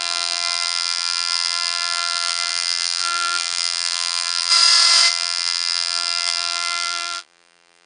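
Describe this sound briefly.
Handheld compact router running at full speed while cutting a groove along a wooden board: a steady high whine at one unchanging pitch.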